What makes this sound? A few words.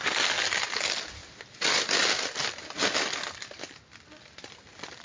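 footsteps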